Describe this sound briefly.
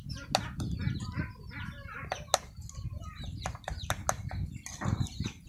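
A metal spoon stirring and beating duck eggs into minced pork and fish paste in a ceramic bowl, with many sharp clinks of spoon against the bowl and wet mixing. Chickens cluck in the background.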